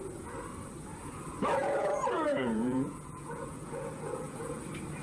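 A caged dog with rabies, its swallowing and mouth muscles paralysed, gives one drawn-out cry about one and a half seconds in, its pitch sliding down, over the steady hiss of old film audio.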